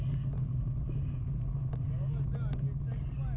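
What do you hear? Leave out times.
Steady low rumble of wind buffeting a bike-mounted action camera's microphone, mixed with the knobby mountain bike tyres rolling over dirt trail and grass.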